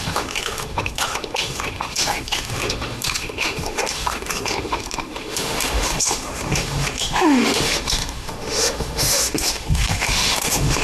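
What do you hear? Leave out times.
Close-miked mouth sounds of eating ramen noodles: irregular wet chewing and lip-smacking clicks, with a few short sounds that drop in pitch.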